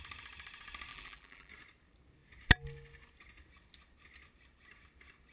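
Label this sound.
airsoft gun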